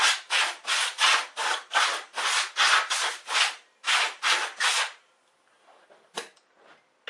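Compressed-air blow gun blowing dirt off an engine block in short blasts, about three a second, stopping about five seconds in. A single sharp click follows near the end.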